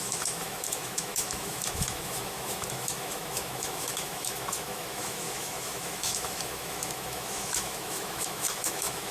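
Light, irregular clicks and ticks of a small precision screwdriver working the tiny screws on the side bracket of a laptop LED screen panel, with the panel's metal frame being handled.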